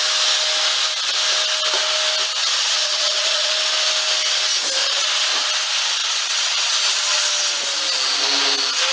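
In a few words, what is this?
angle grinder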